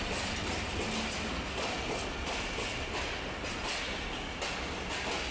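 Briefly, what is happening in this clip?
Passenger coaches of an arriving express train rolling past at close range: a steady rumble of steel wheels on rail with a continual run of clicks as the wheels cross the rail joints.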